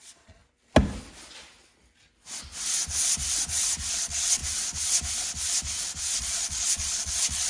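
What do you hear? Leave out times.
A cast cylinder head being hand-lapped flat: slid back and forth over 220-grit sandpaper laid on a sheet of glass, giving a steady, rasping scrape. It opens with a few knocks.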